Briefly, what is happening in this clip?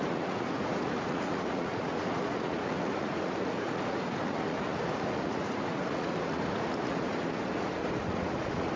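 Water of a small falls rushing and cascading over rock in a steady rush.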